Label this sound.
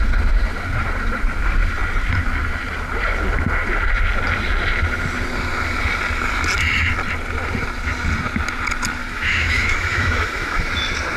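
skis on snow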